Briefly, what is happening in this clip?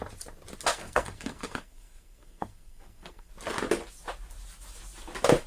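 Scattered light clicks, taps and brief paper rustles of craft supplies being handled and moved about on a desk, with a faint low hum underneath.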